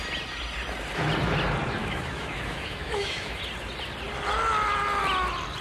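A huge flock of sparrows swarming: a dense mass of chirping and fluttering wings that swells about a second in. A drawn-out wavering cry rises over it near the end.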